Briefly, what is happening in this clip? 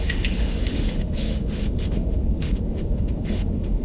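Steady low background rumble with faint scattered clicks and taps as the scooter's metal throttle body is worked loose by hand and lifted off the engine.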